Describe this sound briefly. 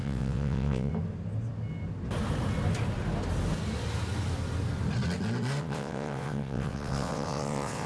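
Engines of lowered cars with straight-piped exhausts running as they pull out.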